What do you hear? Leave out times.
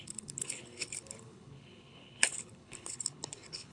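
Cardboard LP record jackets being flipped through in a cardboard box: a run of irregular papery swishes and clacks as the sleeves slide and knock against each other.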